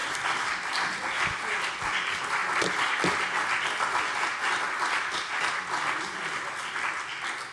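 Applause from the parliamentary chamber at the end of a speech: many people clapping steadily, dying away at the end.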